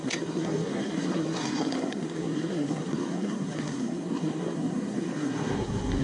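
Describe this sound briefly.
Wind rumbling on an action camera's microphone over a steady wash of sea.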